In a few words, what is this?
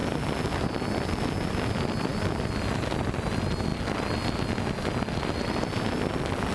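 drone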